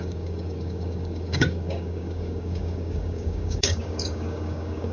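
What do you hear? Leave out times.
Metal seasoning shaker or grinder worked over a dish, giving a quick run of small clicks.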